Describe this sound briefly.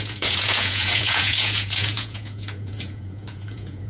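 Plastic parcel wrapping crinkling and rustling as it is cut, peeled and handled, in irregular bursts.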